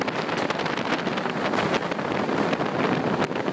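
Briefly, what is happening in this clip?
Train running on the rails, heard from inside the carriage as a steady, loud rush of running noise with no clear rhythm.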